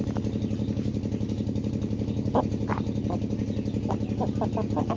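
A small engine running steadily with a fast, even pulse. Over it come a few short clucks from the chickens, in scattered clusters.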